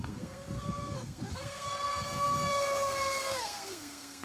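Traxxas Spartan RC speed boat's brushless motor on 6S LiPo power whining at speed. The high whine eases for a moment about a second in, climbs again and holds, then drops sharply near the end as the throttle comes off. A low rumble runs underneath for the first few seconds.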